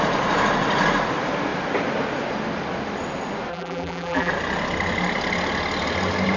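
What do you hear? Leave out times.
Vintage single-deck buses driving past, their engines swelling as each one approaches and fading as it goes.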